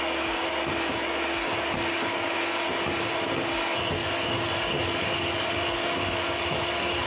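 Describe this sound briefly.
Electric hand mixer running steadily at an even pitch, its twin wire beaters whipping chilled cream in a glass bowl toward soft peaks.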